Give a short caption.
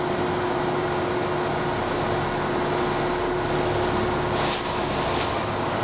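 Okamoto OGM-1236UB universal cylindrical grinder running with its table traversing along the Z axis: a steady, even machine hum with one steady mid-pitched tone held through it.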